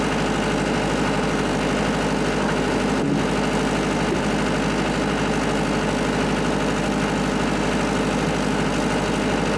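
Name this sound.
sawmill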